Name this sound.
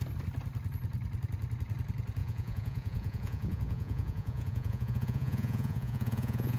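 ATV engine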